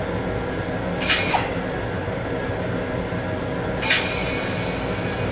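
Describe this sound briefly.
Steady running hum of a Long Island Rail Road M7 electric railcar, heard inside its small restroom.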